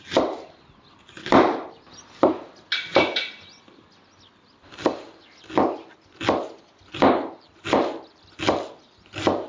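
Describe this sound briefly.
Kitchen knife chopping onion on a plastic cutting board.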